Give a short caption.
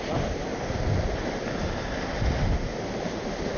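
Low rumbling wind and handling noise on a helmet-mounted camera's microphone.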